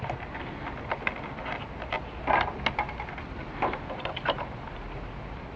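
Scattered light clicks and taps of plastic parts being handled and fitted by hand into the opened handle housing of a Ryobi miter saw, including its trigger switch and wire connectors.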